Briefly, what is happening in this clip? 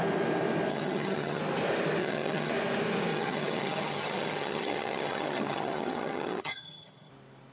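Railway track maintenance work on steel track hardware. It opens with a few light metal clinks.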